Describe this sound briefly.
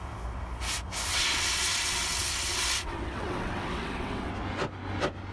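Oxy-acetylene cutting torch hissing.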